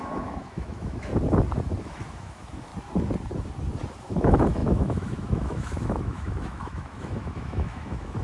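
Wind buffeting the microphone in uneven gusts, loudest about four and a half seconds in.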